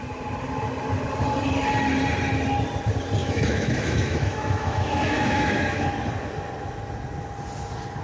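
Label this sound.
electric train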